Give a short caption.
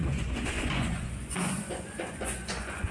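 Metal skewers of chicken clinking and knocking against a small metal charcoal grill as they are handled and turned, a handful of sharp separate clinks.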